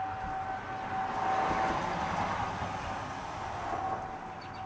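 Outdoor warning siren sounding a steady tone for a test, its strength rising and falling slightly. Over it, a vehicle passes, its noise swelling to a peak about halfway through and fading away near the end.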